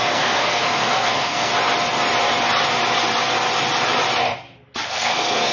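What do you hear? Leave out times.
MHLD 358C 1800 W electric high-pressure washer running, its water jet hissing against an air conditioner's outdoor unit over a steady motor whine.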